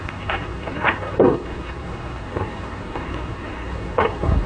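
A few scattered knocks and thumps over the steady hiss of an early-1930s film soundtrack. The loudest comes about one and a half seconds in, and a short cluster follows near the end.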